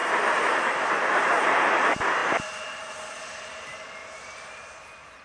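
A loud burst of air-band radio static for about two and a half seconds, cut off abruptly with clicks, over the Dassault Falcon 900EX's three turbofan engines running as it lines up on the runway; after the static stops the engine sound fades steadily away.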